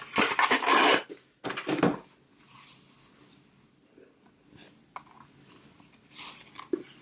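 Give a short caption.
Packaging being handled.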